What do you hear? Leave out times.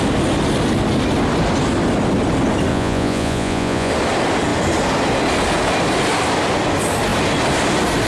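Freight train of autorack cars rolling past close by, its steel wheels running loud and steady on the rails.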